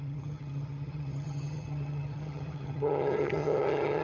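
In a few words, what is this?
freight train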